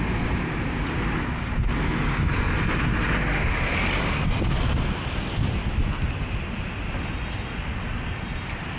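Road traffic: a passing vehicle's noise swells to its loudest about three and a half seconds in and fades, over a steady hum of traffic.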